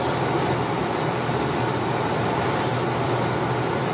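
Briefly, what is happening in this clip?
Steady engine and road noise heard from inside a moving car's cabin.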